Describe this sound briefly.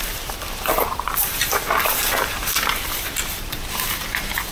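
Tent fabric of a Durston X-Mid 1 rustling and crinkling in scattered bursts as it is shaken out and pulled up by hand.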